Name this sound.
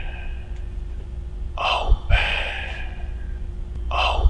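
breathing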